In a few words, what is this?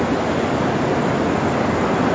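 traffic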